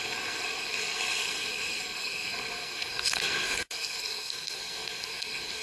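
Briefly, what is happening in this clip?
Steady hiss of choppy water and wind around a camera riding low on the sea, with scattered small ticks.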